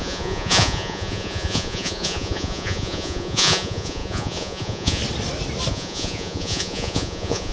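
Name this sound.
dog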